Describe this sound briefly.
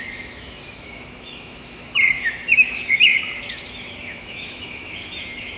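Birds chirping and twittering.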